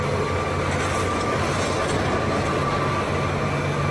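Diesel engines of large crawler excavators running steadily, with a thin high whine that fades in and out.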